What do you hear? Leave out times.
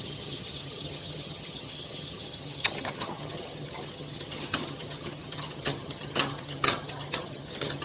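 Bicycle drivetrain running with the rear wheel spinning: the chain whirs over the cassette and through the newly installed Micronew rear derailleur.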